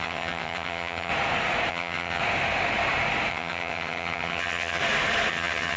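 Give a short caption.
Diesel engine of a parked coach bus idling steadily.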